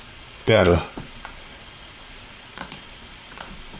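A man's voice says one short word about a second in. Then a quiet room with a few faint clicks near the end.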